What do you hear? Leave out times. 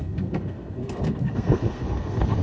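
A boat's engine idling in a low, steady hum, with scattered light clicks and knocks.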